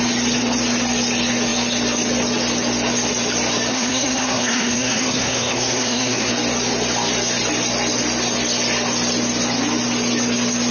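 Aquarium pump running with a steady low hum under an even hiss of circulating, bubbling tank water.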